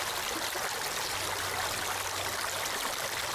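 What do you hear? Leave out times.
Shallow stream water running over and around rocks: a steady rush with trickling.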